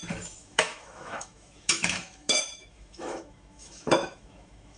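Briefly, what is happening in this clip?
A metal spoon clinking against a ceramic bowl while scooping out fish filling.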